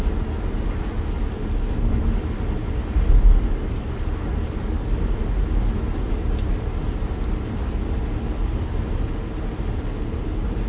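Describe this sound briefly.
Steady low rumble of a car driving, heard from inside the cabin.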